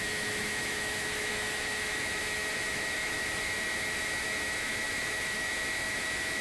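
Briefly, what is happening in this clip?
Onboard sound of a radio-controlled model flying wing in flight: its motor and propeller running loud and steady with a high whine, over wind rushing across the microphone.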